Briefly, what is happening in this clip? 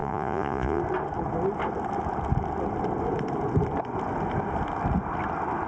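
Steady muffled underwater noise picked up by a camera held in the sea, with water gurgling against it.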